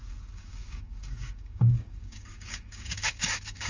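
A penoplex foam block is pushed and slid across the board of a hot-wire cutter, rubbing and scraping against it. There is one dull thump about two seconds in, then a series of short, high scraping rubs as the cut foam is handled and lifted off.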